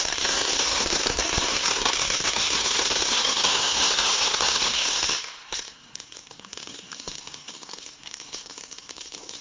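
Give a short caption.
Ground firework fountain burning.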